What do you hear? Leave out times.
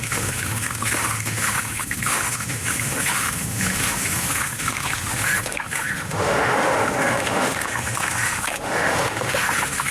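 Water sloshing and splashing in a plastic tub as dry grey powder is poured in and hands stir the watery slurry: continuous wet swishing and dribbling with irregular splashes.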